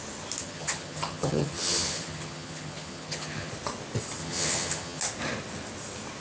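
French bulldog chewing and biting at dandelion stems held out to it: irregular wet crunching clicks, with a couple of short breathy sniffs through the nose.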